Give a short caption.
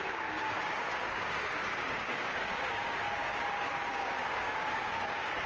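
Theatre audience applauding steadily, a dense even clapping with a few faint held notes above it.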